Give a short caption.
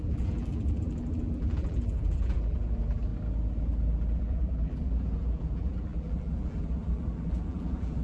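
Volvo B9TL double-decker bus under way, heard from the upper deck: a steady low rumble from its six-cylinder diesel and the road, with a humming engine tone and a few faint rattles from the body.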